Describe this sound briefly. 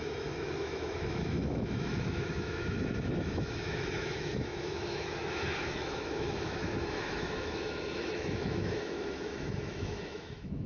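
Rolls-Royce Trent 7000 turbofans of an Airbus A330neo taxiing: a steady jet whine over a broad rumble.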